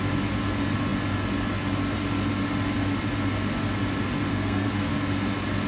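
Steady workshop machinery hum: a constant low drone with a few faint steady tones above it, unchanging throughout.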